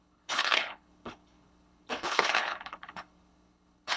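Small plastic Crazy Bones figures tossed onto a plastic tray, clattering and tumbling: a short clatter about half a second in, a single tick a moment later, and a longer rattle of quick knocks from about two seconds in as a figure bounces and rolls to rest.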